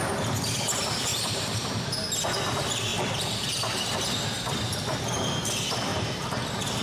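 Several basketballs bouncing on a wooden court while sneakers squeak and shuffle, with the clatter echoing around a large hall.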